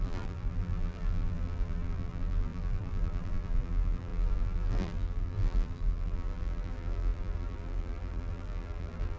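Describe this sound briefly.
A 2009 Hyundai diesel bus engine running steadily under way, heard from inside the cabin, with a deep low hum.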